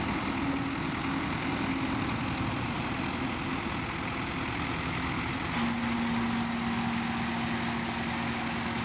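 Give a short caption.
Bobcat skid-steer loader's diesel engine running steadily at idle.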